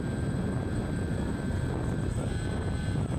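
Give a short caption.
Onboard sound of a FunJet foam FPV model plane in flight: its brushless electric motor and propeller whine, the pitch stepping up and down with the throttle, over heavy wind rush on the microphone, with a constant thin high tone.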